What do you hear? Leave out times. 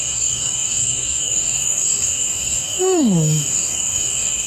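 Steady chorus of night insects such as crickets.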